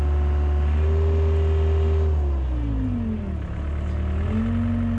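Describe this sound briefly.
A John Deere 675B skid steer's engine, heard from the operator's seat, running at a steady speed.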